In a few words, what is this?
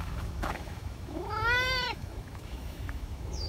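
cat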